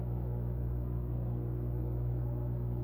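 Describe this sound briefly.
Steady low electric hum of an aquarium pump running.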